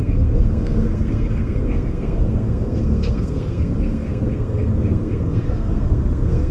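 Small birds chirping in quick runs of short, high notes over a steady low rumble.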